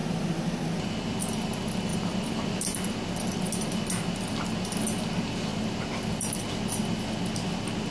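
German Shepherd and ginger kitten play-fighting: scattered light clicks and jingles, two of them louder about two and a half and six seconds in. Underneath runs a steady low hum, with a faint steady high tone from about half a second in.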